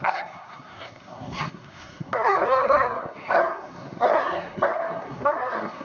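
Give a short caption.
Dogs barking at a protection-training decoy.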